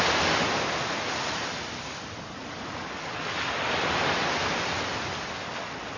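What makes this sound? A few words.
ocean waves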